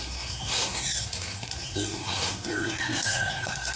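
Chickens clucking in short low calls, with a long thin whistled bird call in the second half and a few faint clicks as the chainsaw chain is worked by hand.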